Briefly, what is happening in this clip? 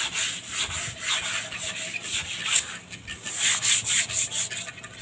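Several people rubbing down the surfaces of cement planter pots by hand, a fast scratchy scraping of many overlapping strokes that eases off briefly a few times.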